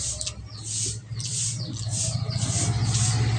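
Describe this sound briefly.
Eating rice and curry by hand.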